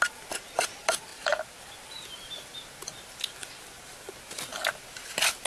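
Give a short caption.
Wooden pestle pounding and grinding a paste in a wooden mortar.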